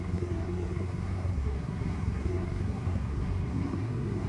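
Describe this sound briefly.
2009 Chevrolet Cobalt SS's turbocharged 2.0 L four-cylinder cold-started after sitting outside overnight: a brief crank.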